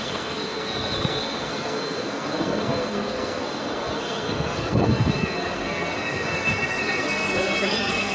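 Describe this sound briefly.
Steady ambient noise of a busy public building.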